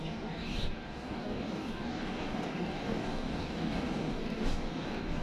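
Steady low rumble and road noise inside a moving city bus.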